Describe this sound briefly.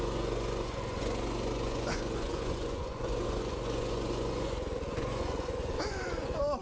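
Mini bike's small engine running steadily under way.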